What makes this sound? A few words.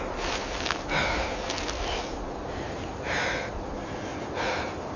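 breathing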